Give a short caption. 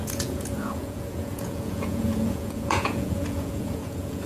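A spoon scooping thick, wet multani mitti clay paste from a metal bowl, with squishy wet mouth sounds as the paste is eaten and scattered sharp clicks of spoon on bowl.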